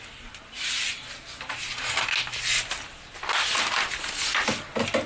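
Handling noise while the phone is moved: rubbing and rustling with a few sharp clicks, the sharpest about three seconds in.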